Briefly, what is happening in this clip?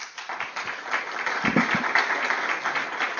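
Audience applauding.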